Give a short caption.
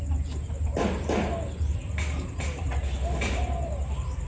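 Birds cooing.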